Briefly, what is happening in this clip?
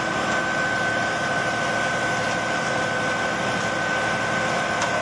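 Concrete mixer truck's engine running steadily.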